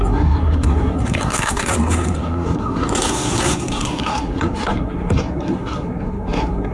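Crispy deep-fried pork-belly tangsuyuk being bitten and chewed close to the microphone, irregular crunches thickest in the middle few seconds.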